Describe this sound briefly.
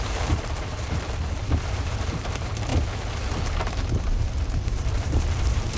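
Heavy rain falling on a moving car: a dense, steady spatter of many small drop hits over a constant low rumble.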